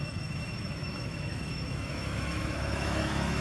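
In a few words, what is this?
rumble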